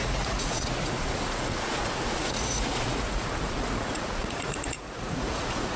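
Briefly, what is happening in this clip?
Surf washing against a lava-rock shoreline, a steady noisy wash, with a few light clicks from the fishing rod, reel and line being handled.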